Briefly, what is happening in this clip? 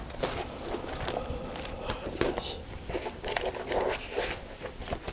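Paper and a plastic folder being handled: rustling and crinkling with many small clicks as the folder and documents are moved about on a table.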